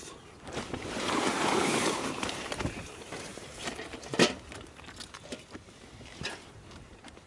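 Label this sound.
cutlery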